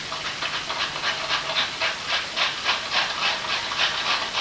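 Cabbage being shredded on a handheld grater, a steady run of rasping strokes at about four or five a second.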